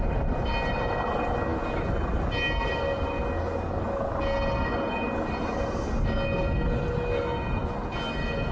Bells of Sv. Jakub on a Saturday 6 pm